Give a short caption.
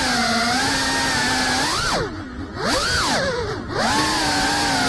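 FPV quadcopter's brushless motors and propellers whining at a steady pitch, heard close from the onboard camera.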